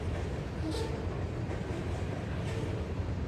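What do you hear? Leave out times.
Freight train cars rolling past a grade crossing: a steady rumble of steel wheels on rail, with clickety-clack over the joints and scattered sharp clicks.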